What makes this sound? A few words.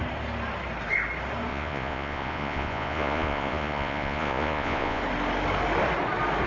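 tractor engine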